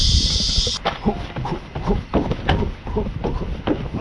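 Chorus of cicadas giving a loud, steady, high-pitched buzz that cuts off suddenly about a second in. After it come low rumbling noise and scattered knocks.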